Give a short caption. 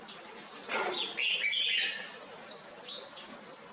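Red-whiskered bulbul calling.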